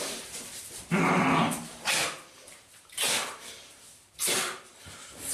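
A man's wordless, strained vocal outburst: a loud drawn-out yell about a second in, then several short, harsh, breathy bursts.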